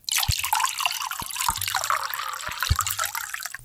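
Wine poured into a glass: a trickling, splashing pour that lasts about three and a half seconds, with a few light knocks.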